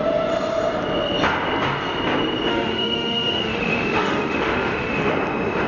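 New York City subway train at a station: continuous train noise with a steady whine that gives way, about one and a half seconds in, to a higher steady whine.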